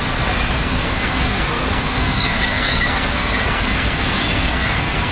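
Street ambience of road traffic: a steady hum and noise of cars. A thin, high-pitched tone comes and goes a little past halfway.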